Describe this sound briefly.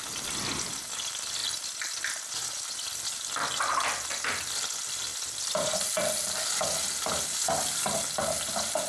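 Minced garlic sizzling in hot oil in a pot, a steady frying hiss.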